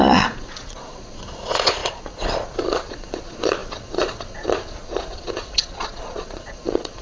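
Close-up crunchy chewing of raw cucumber, short crunches about twice a second. Near the start there is one loud breathy voice sound, like an exhale.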